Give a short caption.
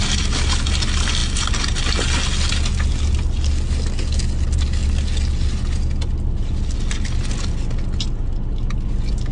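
A person chewing a mouthful of burger with a crispy fried mozzarella patty, with small rustles of a foil wrapper and paper napkin, over a steady low hum inside a car.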